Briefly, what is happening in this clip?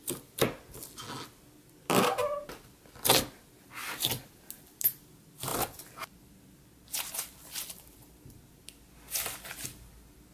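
Fingers poking, pressing and stretching a thick, glossy slime.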